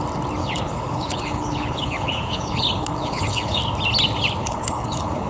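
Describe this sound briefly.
Small songbirds chirping on and off.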